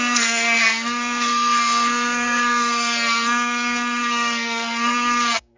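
Electric hand blender running steadily with a pitched motor whine, puréeing onion, herbs, garlic and chili with a little oil and water into a paste in a plastic jug. It cuts off suddenly about five and a half seconds in.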